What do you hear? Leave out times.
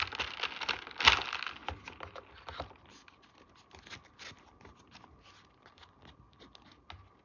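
Toy packaging being unwrapped, crinkling and tearing.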